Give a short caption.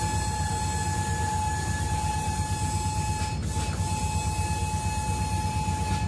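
Steady low running rumble of the AGE-30 railcar, heard from its driver's cab.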